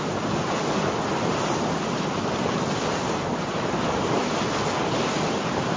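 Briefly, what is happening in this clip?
Steady wind noise on the microphone over the rush of water along a moving boat's hull.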